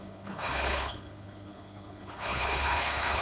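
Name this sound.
sewing machine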